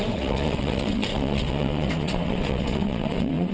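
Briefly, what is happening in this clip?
Rallycross car's engine heard from inside its stripped cabin at racing speed, the pitch climbing and falling over and over as the driver accelerates and lifts.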